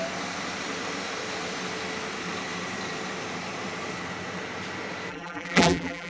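Steady cabin hum on the upper deck of a double-decker coach, with a faint thin tone in it. A single short, loud thump comes near the end.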